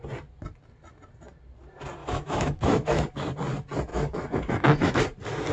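A long bread knife sawing through a loaf of home-baked white bread on a wooden cutting board: quick back-and-forth rasping strokes through the crust and crumb, starting about two seconds in after a few light taps.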